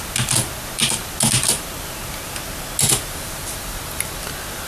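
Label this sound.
keyboard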